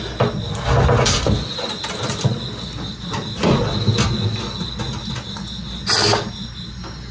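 Box turtles' shells and claws knocking and scraping on a stainless steel sink: a few separate knocks, the loudest about five and a half seconds in, over a faint steady high-pitched tone.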